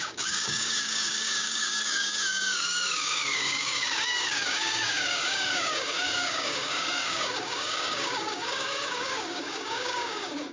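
Power Advantage cordless screwdriver's motor and gearbox whining as it drives a 1 3/4-inch wood screw into a wooden board. Its pitch sinks and wavers as it bogs down under load, and it stops shortly before the end: the gutless 200 RPM driver stalls with the screw only partly in.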